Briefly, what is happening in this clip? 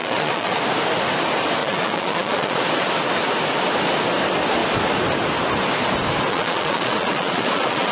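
Torrential downpour with squall wind gusting through the trees.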